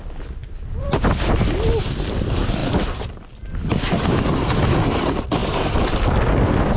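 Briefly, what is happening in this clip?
Rushing wind buffeting the camera microphone while a snowboard slides and scrapes over packed snow.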